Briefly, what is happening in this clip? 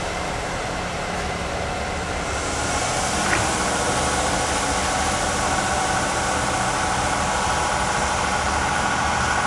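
Diesel regional train's engine running as the train pulls away.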